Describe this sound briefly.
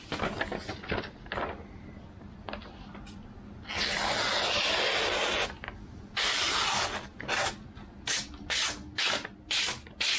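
Sharpened kitchen knife slicing through a sheet of glossy paper to test the edge.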